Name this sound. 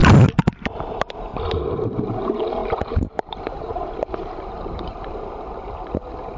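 waterfall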